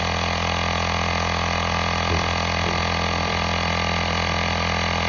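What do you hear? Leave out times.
Xiaomi Portable Electric Air Compressor 1S running steadily, its small motor-driven pump inflating a bicycle tyre as the pressure climbs toward its 45 PSI automatic cut-off.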